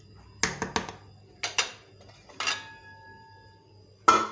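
Clanks and knocks of a cooking pot being handled: three clusters of short knocks, one leaving a brief metallic ring, then the lid set down on the pot with the loudest clank near the end.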